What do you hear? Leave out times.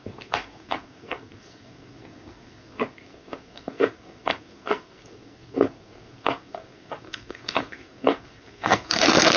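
Close-miked chewing of a dry cracker: soft, scattered mouth clicks and crunches.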